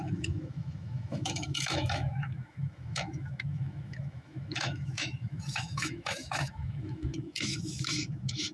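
Irregular hard plastic clicks and knocks of PVC pipe fittings being handled and screwed together: an elbow and union coupling being fitted onto a water pump's pipe. A steady low hum runs underneath.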